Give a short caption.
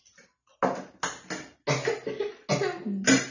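A person coughing repeatedly, a string of short bursts.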